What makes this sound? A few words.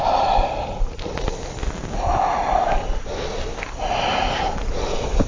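breathing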